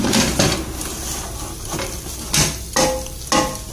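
Clacks from handling an air fryer's basket: two soft knocks near the start, then three sharp, louder clacks about half a second apart in the second half, the last two ringing briefly.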